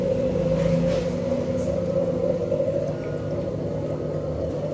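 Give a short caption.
Steady hum of an aquarium filter pump: one constant mid-pitched tone over a low drone.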